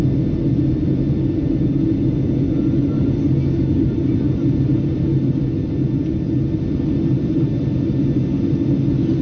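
Steady low drone of an airliner's jet engines and rushing airflow, heard from inside the passenger cabin.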